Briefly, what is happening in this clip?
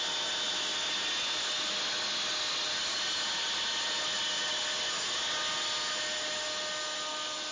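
CNC router spindle running with its bit routing plywood: a loud, steady, high whine over dense cutting noise.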